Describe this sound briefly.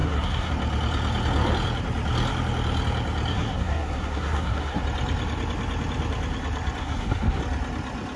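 Bedford TK lorry's engine running at low revs as the truck reverses slowly.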